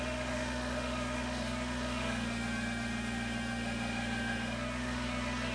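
Kubota BX sub-compact tractor's three-cylinder diesel engine running steadily while the hydraulic backhoe pulls the tractor backward out of deep mud, with a constant hum and thin steady whining tones over it.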